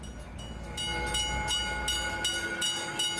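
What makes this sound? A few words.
crossing bell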